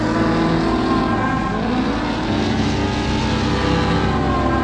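Drift car engine revving up and down with the throttle as the car slides sideways, over a steady haze of tyre and wind noise.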